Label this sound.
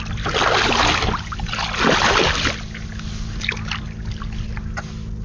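boat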